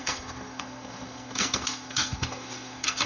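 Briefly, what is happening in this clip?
Irregular small clicks and taps of the Technics RS-M275 cassette deck's plastic and metal parts being handled and fitted during reassembly, with a few louder knocks among them, over a faint steady hum.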